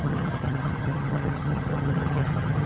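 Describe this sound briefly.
Old two-stroke outboard motor running steadily, pushing a small skiff.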